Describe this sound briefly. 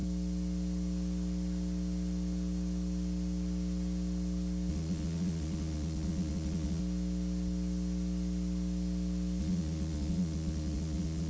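Steady electrical mains hum with several overtones, unchanging throughout. It is the hum of the tape playback and transfer equipment on an otherwise silent film soundtrack.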